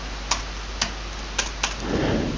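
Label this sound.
computer keyboard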